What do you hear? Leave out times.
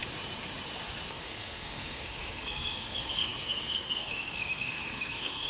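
A steady, high-pitched insect drone from the surrounding forest.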